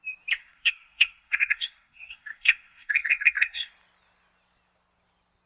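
A bird chirping: single sharp chirps and quick runs of about four notes, stopping a little after three and a half seconds in.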